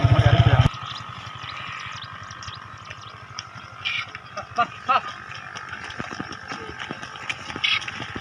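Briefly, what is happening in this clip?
A motorcycle engine running steadily at low speed.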